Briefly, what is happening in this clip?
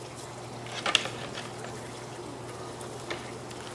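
Two bull elk sparring with antlers locked.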